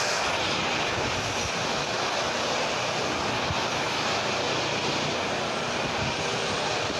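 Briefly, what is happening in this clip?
Steady street traffic noise.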